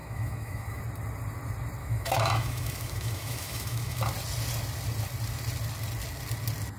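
Dosa frying in a nonstick pan with a faint steady sizzle. A sharp clatter of the spatula and pan comes as the dosa is flipped, a little under two and a half seconds in, and a lighter tap follows about two seconds later. The sizzle cuts off near the end.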